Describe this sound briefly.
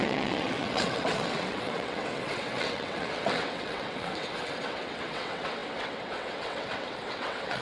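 Long freight train of domed covered hopper wagons rolling past at close range, the wheels clattering on the rails.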